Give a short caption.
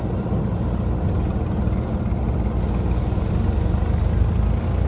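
JCB 3DX backhoe loader's diesel engine running steadily under load while the backhoe digs, with a few short knocks.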